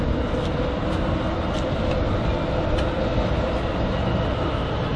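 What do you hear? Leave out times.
Amsterdam line 51 light-rail tram pulling away from a stop and running off into the distance.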